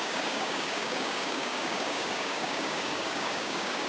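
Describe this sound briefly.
Steady rush of water from the Palia Kavala waterfall and a small forest stream splashing over rocks.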